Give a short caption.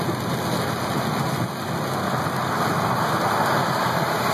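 Heavy rain falling on a car's roof and windshield, heard from inside the cabin, mixed with wet road and tyre noise.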